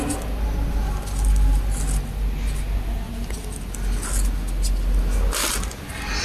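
Crochet hook and yarn being worked through stitches of a round of single crochet, with faint small ticks over a steady low rumble and one sharp click near the end.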